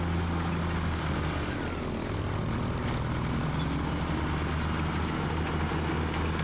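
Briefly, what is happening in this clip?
Heavy diesel engine of a tipper dump truck running steadily at raised revs while its bed is tipped to unload dirt.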